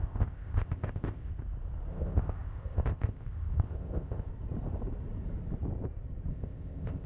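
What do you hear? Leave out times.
Heavy wind buffeting on a bike-mounted action camera's microphone over the low rumble of a Harley-Davidson Street Glide ST's V-twin at riding speed.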